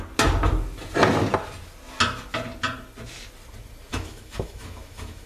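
Empty sheet-metal Coleman stove case knocking and rattling as it is handled and shifted on a wooden workbench, with a heavier thump about half a second in, then lighter clicks of a screwdriver against the metal case.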